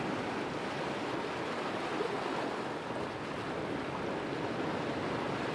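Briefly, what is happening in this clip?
Ocean surf.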